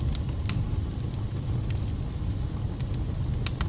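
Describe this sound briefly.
Wood fire burning in a fireplace: a steady low rumble under frequent, irregular sharp crackles and spits.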